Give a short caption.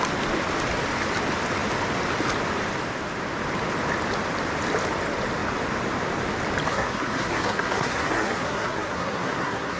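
Shallow river running over stones: a steady rush of flowing water, with a few faint ticks through it.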